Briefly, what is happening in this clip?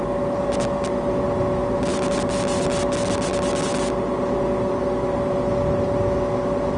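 A large wire car ferry's machinery running with a steady hum of several constant tones over a low rumble.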